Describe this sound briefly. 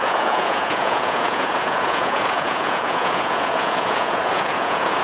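Passenger train running at speed, heard at an open carriage window: a loud, steady rush of wind and wheel noise on the rails.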